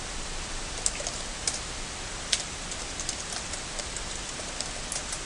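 Typing on a computer keyboard: irregular keystroke clicks, a few at a time, over a faint steady hiss.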